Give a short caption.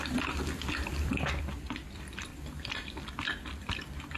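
Close-miked wet chewing and slurping of spicy beef-intestine hot pot with glass noodles, with small clicks throughout.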